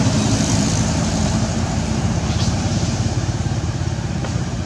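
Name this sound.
traffic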